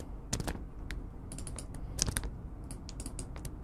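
Computer keyboard typing: irregular, quick key clicks as code is typed.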